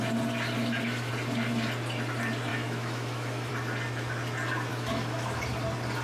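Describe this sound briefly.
Toilet flushing.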